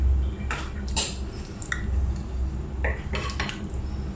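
Wooden spatula stirring a creamy salad in a glass mixing bowl, with several short knocks and scrapes of the spatula against the glass.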